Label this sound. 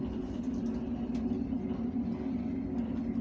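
auto-rickshaw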